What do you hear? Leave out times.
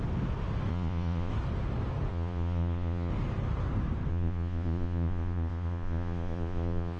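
Motorbike riding in traffic: a steady low rumble of engine and road, with wind rushing over the action camera's microphone.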